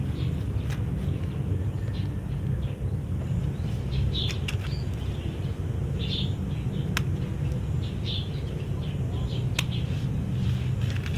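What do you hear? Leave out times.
Hand pruning shears snipping bonsai twigs.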